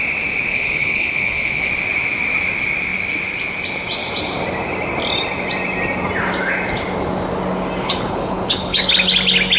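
A steady high-pitched insect chorus of the night bush fades out about halfway through, while birds begin calling. Near the end, a quick run of sharp bird chirps is the loudest sound.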